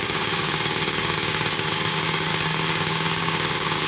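Mintox multi-tool strimmer's small two-stroke engine running steadily, just pull-started from cold with the choke on.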